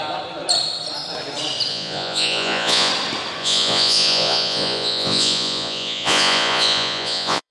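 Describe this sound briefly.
Badminton doubles rally in a large indoor hall: sharp racket strikes on the shuttlecock and players' footwork on the court, with players' voices echoing in the hall.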